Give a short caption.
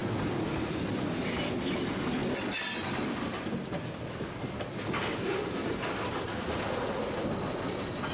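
Freight train of railroad tank cars rolling past close by: steady clatter of steel wheels over the rails, with a few brief wheel squeals.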